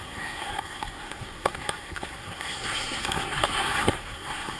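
Skis sliding over packed snow: a faint scraping hiss that swells a little around three to four seconds in, with a few sharp clicks.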